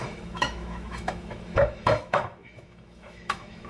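About half a dozen sharp knocks and clinks of kitchen utensils against a metal cooking pot, irregularly spaced, with three coming close together about two seconds in.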